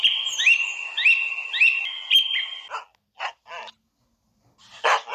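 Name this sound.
dog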